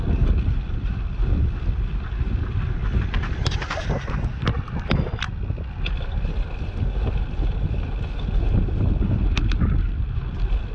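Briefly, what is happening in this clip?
Wind buffeting the microphone of a camera on a moving bicycle: a steady, loud low rumble, with scattered short clicks and knocks throughout.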